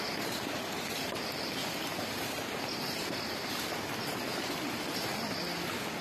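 Forest ambience: a high insect buzz that comes and goes in stretches of about a second over a steady hiss, with faint rustling ticks and one sharp click about one and a half seconds in.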